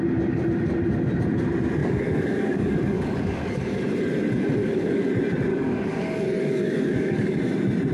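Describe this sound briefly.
EP1 electric locomotive and the coaches of a passenger express train passing close by at speed.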